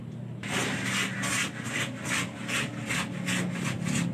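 Rhythmic hand rubbing or scraping strokes, about three to four a second, on a cast-concrete door jamb being smoothed and finished. The strokes start just over half a second in.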